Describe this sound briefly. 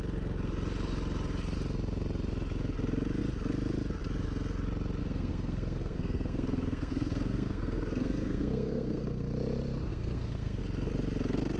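2016 KTM 500 EXC Six Days single-cylinder four-stroke dirt bike engine under way, its revs rising and falling again and again as the throttle is opened and closed.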